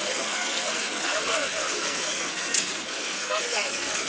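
Outdoor street sound from a phone video played back: a steady noisy hiss with indistinct voices of people around parked minibuses, and one brief sharp click about three quarters of the way through.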